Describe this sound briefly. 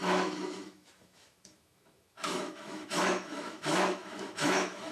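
Hishiki Japanese rip saw cutting dovetail pins in a wooden board.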